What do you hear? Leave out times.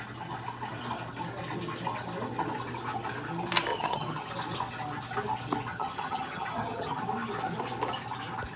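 Aquarium filter running: water trickles and drips continuously over a steady low hum.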